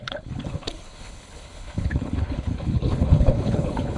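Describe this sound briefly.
Water sloshing and splashing against the camera at the surface, with a few sharp knocks.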